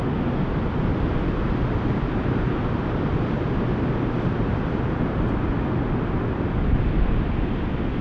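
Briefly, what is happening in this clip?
Steady roar of breaking ocean surf, with wind rumbling and buffeting on the microphone.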